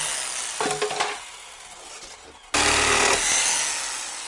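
Corded jigsaw cutting a laminate floor board in short bursts: one at the start and a louder one about three seconds in. After each burst the motor winds down with a faint falling whine.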